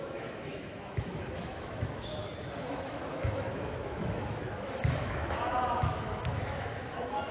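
Volleyballs being hit and bouncing on a hardwood gym floor during warm-up, a thud about every second, echoing in a large gym over the chatter of voices. A couple of short high squeaks come in about two seconds in.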